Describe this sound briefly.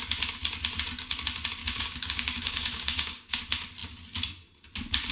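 Fast typing on a Groma Kolibri manual portable typewriter.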